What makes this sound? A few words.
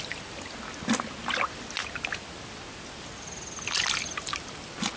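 water splashing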